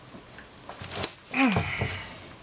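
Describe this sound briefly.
Hand ratchet and socket working a bolt on a 4L80E transmission: scattered small metal clicks and scrapes.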